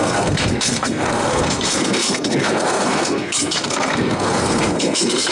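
A sailboat's engine running steadily under heavy wind noise on the microphone.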